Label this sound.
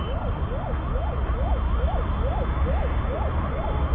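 siren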